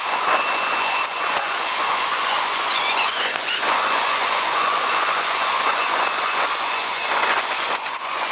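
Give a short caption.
Super Turbo 800 scooter under way.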